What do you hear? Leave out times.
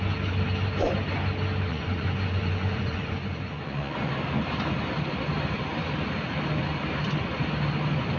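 Heavy diesel machinery at work: an excavator and a Mahindra Blazo tipper truck running.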